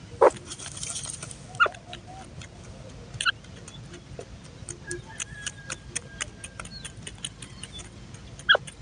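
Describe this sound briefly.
Mostly quiet.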